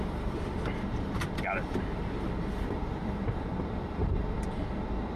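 Car seatbelt buckle latching with a sharp click a little under one and a half seconds in, over the steady low hum of the car cabin.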